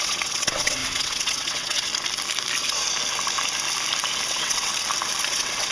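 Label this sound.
frying eggs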